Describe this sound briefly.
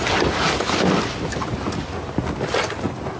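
Horses shifting and stepping on straw-covered ground, hooves thudding in scattered groups.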